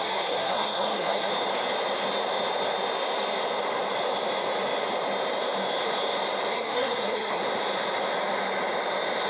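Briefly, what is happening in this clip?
Airbus A380-800's four turbofan engines running at taxi power: a steady jet whine with a high fan tone over a broad rushing noise.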